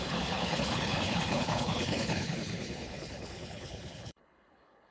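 Empty intermodal container flat wagons of a freight train rolling past at speed, a loud steady rumble and clatter of wheels on the rails. It cuts off abruptly about four seconds in, leaving only a faint background.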